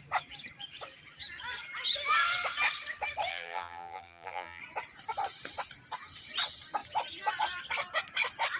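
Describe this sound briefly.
Chukar partridge calling.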